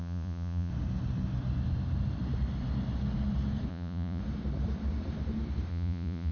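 Heavy diesel tipper truck towing a dog trailer passing close by, its engine running with a steady low rumble over tyre and road noise.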